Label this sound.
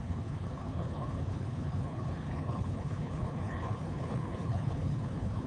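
people mover train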